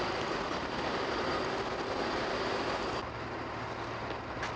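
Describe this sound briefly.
Steady outdoor background noise with no distinct events.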